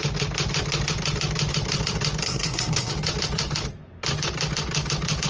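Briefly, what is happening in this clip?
Keys of a 1957 Remington Quiet-Riter manual portable typewriter: a few faint clicks.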